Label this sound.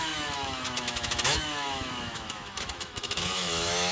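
motorcycle engine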